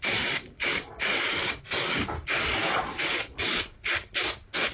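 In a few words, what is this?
aerosol spray can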